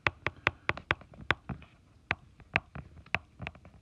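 Stylus tip tapping and clicking against a tablet's glass screen while handwriting, a quick irregular run of sharp taps, about three or four a second.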